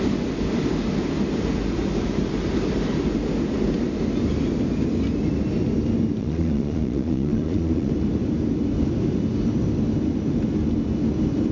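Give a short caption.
Boeing 737-500's CFM56-3 jet engines running with a steady low rumble, heard from inside the cabin over the wing as the airliner rolls along the runway.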